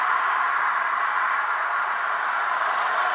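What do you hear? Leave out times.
Steady hiss of road traffic heard from inside a stopped car, swelling slightly as cars drive past.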